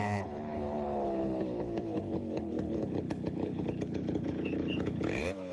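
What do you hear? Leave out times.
Yamaha RX135's two-stroke single-cylinder engine, fitted with two silencers and run without mufflers, very loud as the motorcycle is ridden; its pitch climbs and drops over and over as it accelerates and slows.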